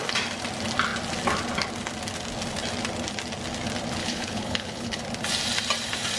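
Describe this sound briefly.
Raw beef slices and rice sizzling on preheated cast-iron sizzling plates.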